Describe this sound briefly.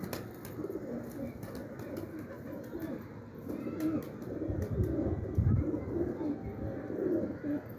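A flock of domestic pigeons cooing, many low overlapping coos all through. A few short thumps break in.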